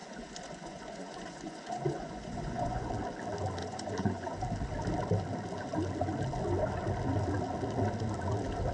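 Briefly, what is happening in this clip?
Underwater reef ambience picked up through a camera housing.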